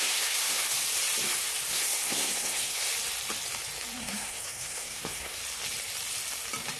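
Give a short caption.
Chopped tomatoes sizzling in hot oil in an aluminium kadai, loud as they go in and dying down gradually, with light scrapes and taps of a metal spatula stirring them.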